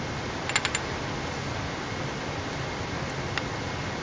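A few faint, light metal clicks close together about a second in, then a single small tick near the end, as a flat steel valve-depressing tool is set against a valve bucket under the camshaft; otherwise quiet.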